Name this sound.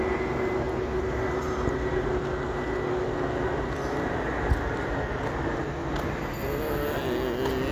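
traffic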